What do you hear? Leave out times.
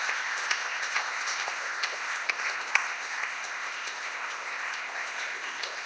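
Audience applause from a crowd, breaking out suddenly.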